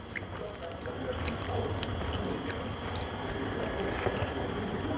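Fingers mixing rice with spinach ghonto on a metal plate, making soft squishes and scattered small clicks, then a mouthful being chewed.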